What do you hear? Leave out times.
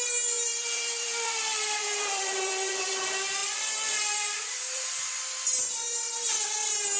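Dremel rotary tool with a planer attachment running at a steady high whine as it shaves the paint-thickened top corner of a sticking wooden door. Its pitch sags slightly a few times as the cutter takes load.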